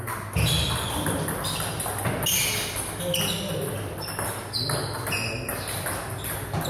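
Table tennis balls clicking off bats and table tops, a string of short sharp hits at an uneven pace, the loudest about half a second in and about two and a half seconds in, with voices in the background.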